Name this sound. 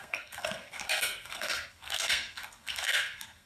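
dog chewing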